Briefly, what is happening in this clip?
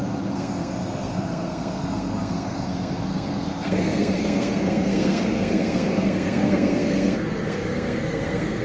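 JCB 3DX backhoe loader's diesel engine running steadily as the machine digs, a low engine hum throughout.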